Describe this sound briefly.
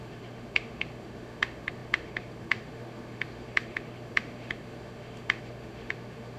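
A newly hatched duckling struggling out of its egg.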